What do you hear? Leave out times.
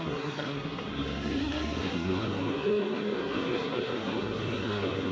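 Caterpillar D6R XL crawler bulldozer's diesel engine running as the machine clears brush and felled trees.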